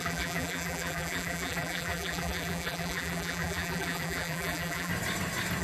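Small 3-horsepower single-cylinder steam engine (3-inch bore, 4-inch stroke) running steadily on its vertical boiler, its exhaust chuffing up the stack in a quick, even beat.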